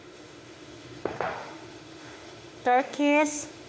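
A metal spoon knocks once against a glass spice jar about a second in, over steady frying from the pot on the stove. Near the end comes a brief sound of a voice.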